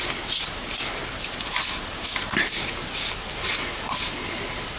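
Rubber cone tool being twisted against the front identification-plate ring of an EL-Nikkor 50mm f/2.8 enlarger lens to unscrew it: a string of faint, short scratchy rubs and ticks, roughly two a second.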